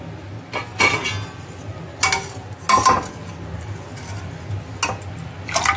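Metal spoon stirring milk in a non-stick kadhai, tapping and scraping the pan with several sharp clinks and a little sloshing of liquid.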